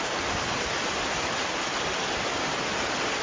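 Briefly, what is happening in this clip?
Steady rushing of whitewater rapids, an even roar of moving river water with no let-up.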